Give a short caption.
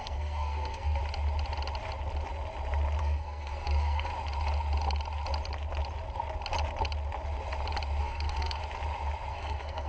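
Mountain bike rolling along a gravel trail, with scattered small clicks and rattles. Wind buffets the camera microphone throughout in a fluttering low rumble.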